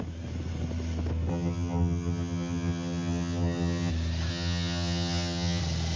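Suzuki V-Strom motorcycle engine running at steady revs, holding one pitch. A rushing noise grows over it from about three and a half seconds in.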